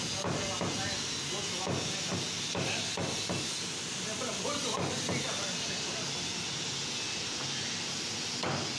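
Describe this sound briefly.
Butcher's cleaver chopping mutton on a wooden stump block.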